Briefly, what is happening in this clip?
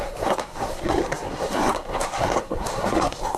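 A person biting and chewing chunks of compacted shaved ice close to the microphone: continuous, rapid crunching and crackling with no pause.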